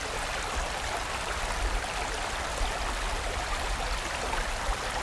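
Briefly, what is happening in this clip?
Mountain stream running steadily, a continuous rush of water with a low rumble underneath.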